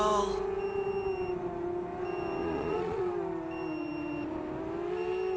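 ZMR250 quadcopter's Cobra 2206 2100kv brushless motors whining at a steady pitch that wavers a little with the throttle. A short high beep, about two-thirds of a second long, repeats about every second and a half.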